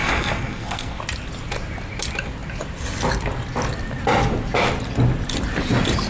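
People eating at a table: faint chewing and mouth sounds, with light clicks of spoons on plates. A few short, slightly louder sounds come about four and five seconds in.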